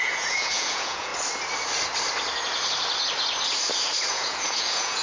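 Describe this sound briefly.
Several songbirds singing at once, a continuous mix of overlapping chirps, trills and whistled phrases, over a steady background hiss.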